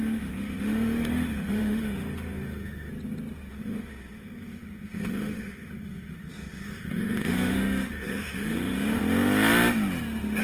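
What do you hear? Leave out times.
Can-Am Renegade 500 ATV's single-cylinder engine running on a rough trail, its revs rising and falling with the throttle. It eases off early on.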